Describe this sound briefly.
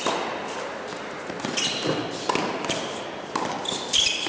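Tennis rally in an indoor hall: racket strikes and ball bounces at an irregular pace, with short high squeaks of shoes on the court between them, echoing in the hall.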